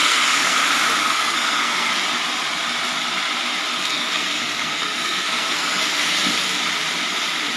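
Mint leaves and chopped onion frying in hot oil in a large aluminium pot, a loud, steady sizzle. It is loudest at the start, just after the mint goes in, and eases off a little.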